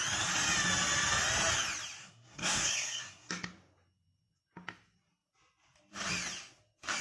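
Electric drill with a twist bit boring a hole through a small block of soft wood: the motor runs under load for about two seconds, its pitch wavering. Then come several short runs of the drill and a few sharp knocks.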